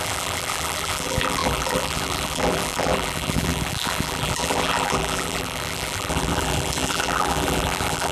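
Shakarpara dough pieces sizzling as they deep-fry in hot oil, stirred with a metal slotted spoon that clinks against the pan several times.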